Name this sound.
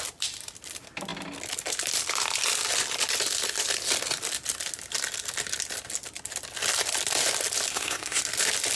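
plastic wrap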